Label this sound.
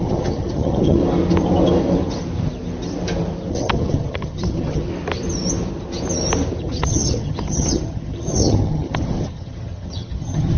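bird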